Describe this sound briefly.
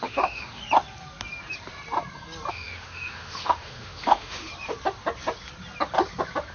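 Cuban-breed roosters crowing.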